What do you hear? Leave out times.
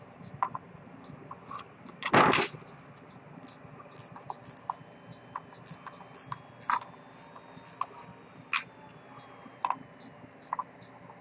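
Small clicks and taps of a watchmaker handling a Rolex 6694 watch movement in a wooden holder.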